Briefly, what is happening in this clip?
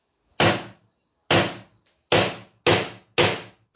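A long series of hard blows on wooden kitchen units being smashed.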